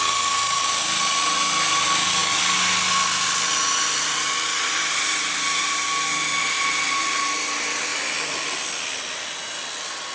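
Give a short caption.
Electric 700-size RC scale helicopter (Blue Thunder replica) flying: a steady high-pitched motor whine over the whoosh of the rotor blades.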